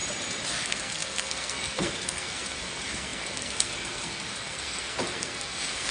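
Horizontal pillow-type flow-wrapping machine running with a steady mechanical hum, and a couple of short thumps from its mechanism.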